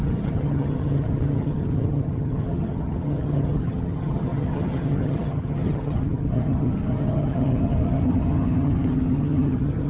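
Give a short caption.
BMW E36's 3.0-litre stroker straight-six (S50B30 crank and pistons in an M50 iron block, X-pipe exhaust) running hard under load inside the cabin, its pitch rising as it pulls through the gears a couple of times. It sounds healthy in the driver's judgment.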